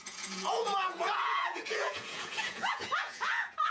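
Excited voices with high-pitched cries that rise sharply in the second half, breaking into laughter.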